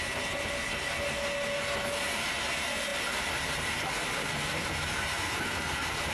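Sawmill band saw running steadily, a constant mechanical hum and hiss with a high steady whine. Two short wooden knocks, one just after the start and one near the end, as sawn boards are set down.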